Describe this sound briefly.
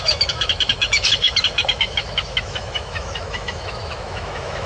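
Wild bird calls.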